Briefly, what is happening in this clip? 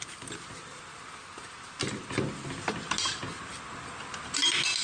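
Metal clinks and rattles of the camshaft and its gear being worked loose and pulled out of an opened Briggs & Stratton single-cylinder engine crankcase, in several short groups.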